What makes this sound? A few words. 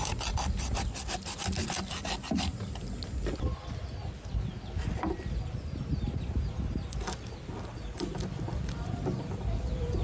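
scraping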